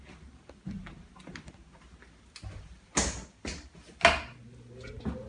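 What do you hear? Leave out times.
Sharp clicks and knocks of a door and light switch being worked.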